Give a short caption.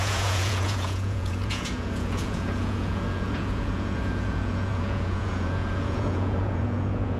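Engine of heavy machinery running steadily, a low even drone.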